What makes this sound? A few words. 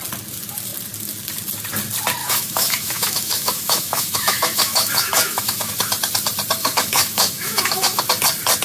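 spatula in wok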